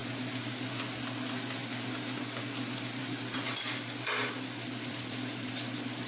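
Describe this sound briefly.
Eggs frying in a pan, a steady sizzle over a low hum. A few sharp taps stand out.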